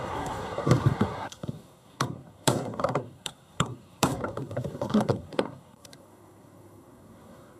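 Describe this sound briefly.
A steel hammer taps repeatedly on the steel pin and shift stub of an NV4500 shifter lever, which lies on a wooden bench.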